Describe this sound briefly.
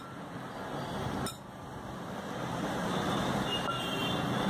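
Wet squishing of raw chicken legs being rubbed and turned by hand with ginger-garlic paste in a glass bowl, over a steady background of road traffic noise, with a few sharp clicks.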